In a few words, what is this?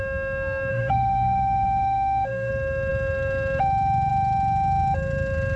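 level crossing alarm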